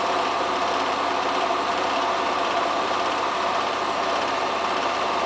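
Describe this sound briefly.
Hotpoint Ultima WT960 front-loading washing machine in a fast spin: the drum and motor run at a steady high speed, a constant whine of several tones over a rushing hiss.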